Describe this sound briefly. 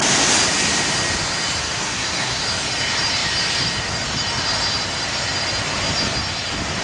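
Airplane engine noise: a steady rush with a thin high whine.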